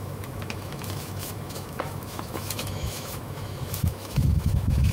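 Glue stick rubbed over folded paper, a faint scraping with small clicks, followed about four seconds in by soft handling thumps and knocks on the desk.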